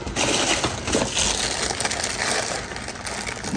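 Light rustling of plastic packaging and scattered small clicks as school supplies are handled on a table.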